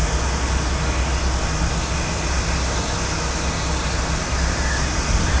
trekvlietplein, Den Haag - gas installatie
gas installations hissing with cars, distant bells and city ambience. Soundfield Mic (ORTF decode from Bformat) Binckhorst Mapping Project
Plutostraat, Laak, The Netherlands, 28 February 2012